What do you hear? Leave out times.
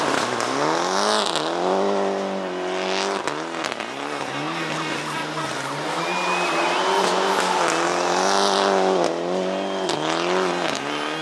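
Rally car engine revving hard and dropping back over and over, its pitch rising and falling many times, with tyres squealing as the car slides through a tight turn.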